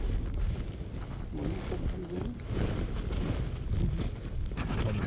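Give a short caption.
Wind buffeting the microphone in a low, uneven rumble, with the crinkling and rustling of a woven plastic sack being handled close by.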